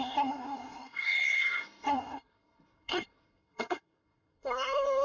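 Cats yowling and meowing: a long, pulsing yowl that ends a little under a second in, then a rising-and-falling meow, a short meow, two sharp taps, and a last meow near the end.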